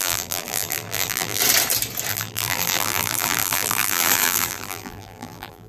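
Plastic bag of chocolate chips crinkling as it is handled and tipped, the chips rattling out into a pan of batter: a dense rustle with many small clicks. It drops off sharply about four and a half seconds in, leaving only faint soft sounds.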